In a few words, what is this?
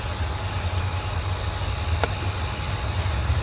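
ambience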